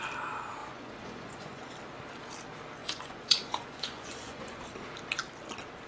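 A person chewing a mouthful of food close to the microphone, with a few sharp wet mouth clicks, the loudest about three and a half seconds in.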